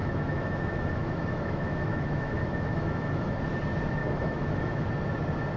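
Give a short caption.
Fuzhou Metro Line 4 train running through a tunnel: a steady rumble of wheels on rail with a constant high whine.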